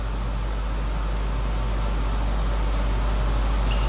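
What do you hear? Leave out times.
Table tennis ball strikes and bounces: a few separate sharp knocks and short high pings over a steady low hum of the hall.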